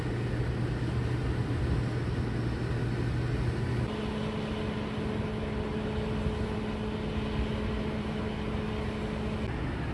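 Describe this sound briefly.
Diesel engines of parked fire trucks, a pumper and a ladder truck, idling: a steady low rumble with a held engine tone that shifts abruptly a few times.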